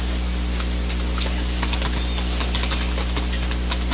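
A steady low hum with scattered light clicks and taps throughout.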